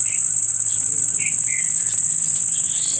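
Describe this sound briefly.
Steady high-pitched drone of insects in chorus.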